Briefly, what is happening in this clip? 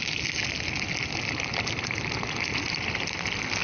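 Hot oil sizzling and crackling in a cast-iron skillet as a whole cornstarch-dusted fish is lowered in to deep-fry.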